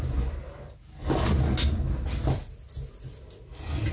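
Handling noise from a person shifting about and reaching down to search for a dropped tarot card: rustling and bumping, with two sharp knocks in the middle.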